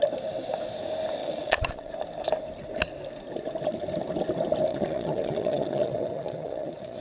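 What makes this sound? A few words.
scuba regulator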